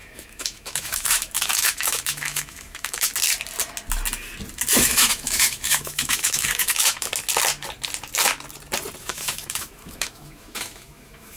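Baseball card pack wrapper crinkling and tearing as it is opened by hand, with cards being handled, in a run of irregular crackly rustles that die down near the end.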